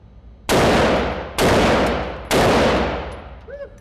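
Three shots from an AR-15-style semi-automatic rifle, fired about a second apart, each ringing on in the reverberant indoor range.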